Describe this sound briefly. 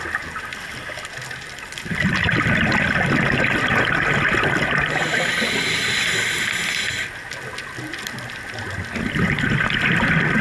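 Scuba diver breathing through a regulator underwater.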